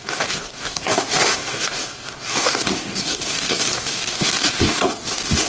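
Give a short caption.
Thin plastic wrapping crinkling and rustling as a power cord is pulled out of it and unwrapped, in faint, irregular rustles with a few small taps.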